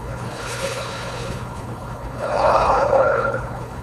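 A man breathing out once, a faint breathy exhale lasting about a second, starting about two and a half seconds in, over a steady low hum.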